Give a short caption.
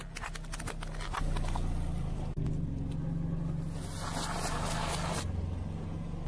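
A car tyre rolling slowly over a series of objects, crunching and cracking them in separate runs of sharp crackles, over the steady low hum of the car.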